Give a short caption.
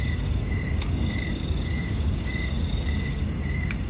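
Insects calling steadily in overlapping layers.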